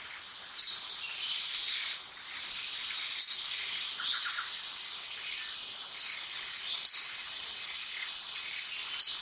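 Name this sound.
bird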